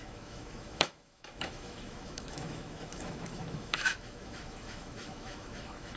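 A few sharp clicks and clinks from a metal spoon and a rotisserie spit being handled on a plastic cutting board. The loudest comes about a second in and a pair near four seconds, over a low steady hum.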